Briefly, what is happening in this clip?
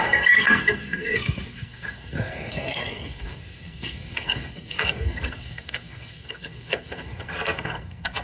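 Metal clinking and rubbing as a bearing and cap are fitted to a connecting rod on the crankshaft of a John Deere 4020 engine.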